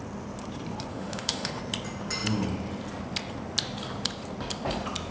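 Chopsticks and spoons clinking against porcelain bowls and plates at a meal: about a dozen sharp, irregular clicks.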